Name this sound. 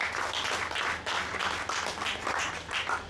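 applause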